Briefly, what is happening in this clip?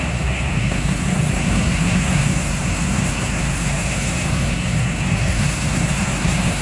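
Low-pressure, high-volume water spray from a hose gun hissing against a stucco wall, over the steady running of an engine-driven pump.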